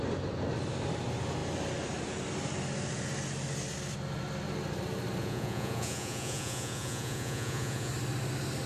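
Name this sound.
freight train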